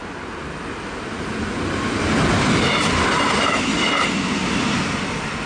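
Class 628 diesel multiple unit passing over a level crossing: the sound swells, peaks about halfway through with the wheels clattering over the track, then fades as the train moves away.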